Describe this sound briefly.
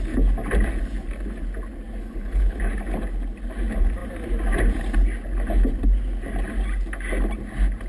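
Wind buffeting the microphone on a boat in choppy water, a steady low rumble with irregular knocks and splashes as waves hit the hull.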